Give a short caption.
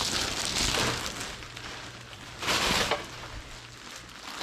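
Packaging rustling and crinkling in several uneven bursts as merchandise is handled and sorted.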